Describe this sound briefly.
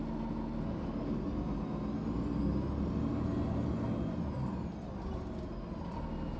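The Cummins ISL9 inline-six diesel of a 2015 Gillig Low Floor bus idling steadily at a stop.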